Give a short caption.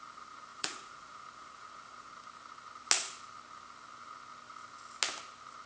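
Cellophane shrink-wrap on a DVD case being picked at and peeled.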